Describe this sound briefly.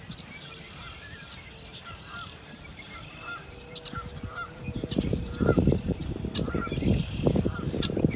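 Geese honking repeatedly, with short calls over a quiet field.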